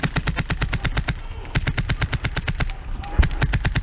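Krytac airsoft rifle with a Wolverine Inferno Gen 2 HPA engine firing full-auto at about ten shots a second, in two bursts of just over a second each, with a third burst starting near the end.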